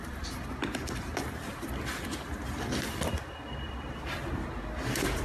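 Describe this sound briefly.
Hands working the laces and upper of a gold Nike Air More Uptempo sneaker: scattered rubbing and handling noise with a few sharp clicks and taps.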